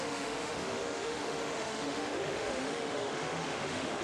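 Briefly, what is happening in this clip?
Several dirt late model race cars' V8 engines running at racing speed around the oval, making a steady, loud drone of overlapping engine notes.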